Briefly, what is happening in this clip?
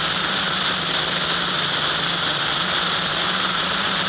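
Steady buzz of an FPV model aircraft's motor and propeller, picked up by its onboard camera, holding one pitch with a constant hiss over it.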